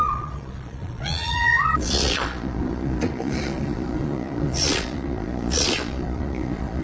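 Cat meowing twice, each a short call that rises slightly in pitch, then four short hissing bursts about a second apart.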